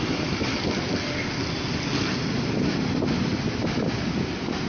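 Road traffic on a rain-soaked road: a steady hiss of tyres on wet asphalt. From about three seconds in there is a run of short, irregular taps.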